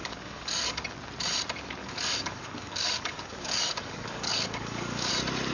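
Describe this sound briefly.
Hand-operated chain hoist being hauled as it lifts a concrete utility pole.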